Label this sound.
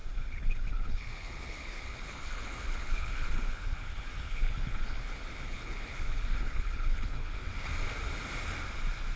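ocean surf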